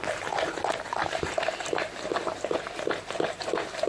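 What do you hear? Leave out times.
Mother dog licking and nibbling at her newborn puppy's amniotic sac just after birth.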